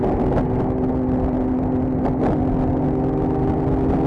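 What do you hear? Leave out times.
Motorcycle engine running steadily at highway cruising speed, over wind and road noise, with a few sharp clicks.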